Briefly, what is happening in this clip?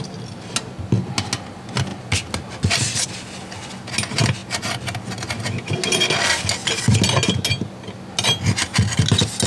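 Handling of a folding sheet-metal camp stove and a braided metal gas hose: scattered light clinks, taps and rubbing scrapes as the panels are fitted and the hose is fed through.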